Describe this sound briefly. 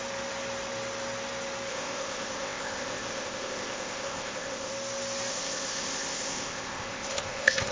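Electric pottery wheel motor humming steadily while wet clay is thrown on it.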